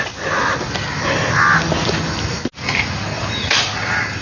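Caw-like bird calls, then a single sharp knock about three-quarters of the way through.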